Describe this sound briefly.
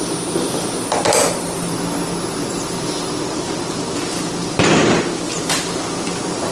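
Handling noise from a push lawn mower on a folding table.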